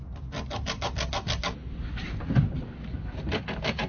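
A felt-tip marker pen scribbling on bare wood in rapid back-and-forth strokes, about eight a second, marking out the mortise areas around cardboard templates. It comes in two runs with a short pause about two seconds in.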